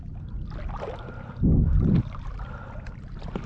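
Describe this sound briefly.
Water sloshing and gurgling as people wade waist-deep through a flooded reed marsh.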